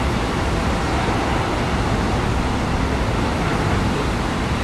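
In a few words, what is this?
wind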